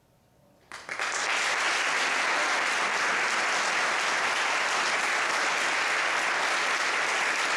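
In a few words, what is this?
applause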